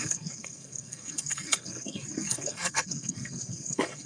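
Insects chirring in a continuous high pulsing chorus, with a few sharp clicks and crinkles of plastic-bottle rope being handled and tied at a bamboo pole.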